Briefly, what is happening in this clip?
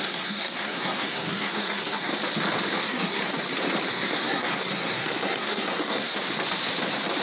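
Torrential rain and hail drumming on a car's roof and windshield, heard from inside the cabin as a dense, steady hiss packed with small impacts.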